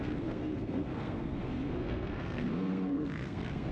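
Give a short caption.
A competition engine revving hard, its pitch rising and falling quickly as it is worked up and down, over a continuous rush of noise.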